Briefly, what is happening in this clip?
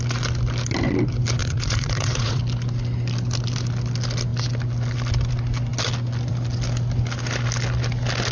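Thin plastic packaging crinkling and tearing as a sealed toy bag is worked open by hand and cut with scissors.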